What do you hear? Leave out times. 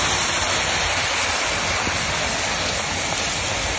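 Heavy rain pouring down onto a paved road.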